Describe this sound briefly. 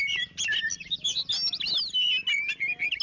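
Several oriental magpie-robins singing and calling at once in an excited, territorial chorus: quick, overlapping whistled phrases and squawks.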